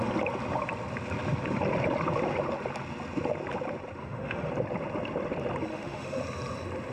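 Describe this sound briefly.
Underwater sound of a scuba diver's regulator breathing and exhaust bubbles, swelling and fading in breath-long cycles, with scattered sharp clicks.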